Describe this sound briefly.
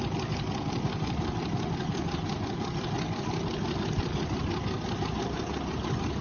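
Motorboat engine running steadily, heard from on board, with the wash of the wake and wind over it. A few sharp knocks stand out.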